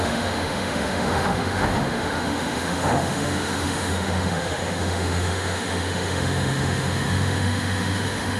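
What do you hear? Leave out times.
A large Hitachi hydraulic excavator's diesel engine running steadily under load as its bucket digs into stony soil, with occasional knocks and scrapes.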